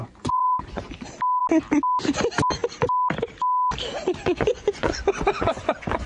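Censor bleeps: a steady single-pitch tone dropped in six times over about three and a half seconds, blanking out swearing, with snatches of speech between.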